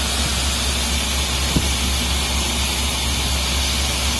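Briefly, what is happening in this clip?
Steady low engine rumble from a coast guard patrol boat under way.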